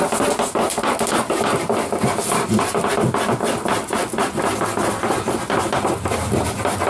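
Crayons scratching on paper in many quick, short strokes as several people shade fur.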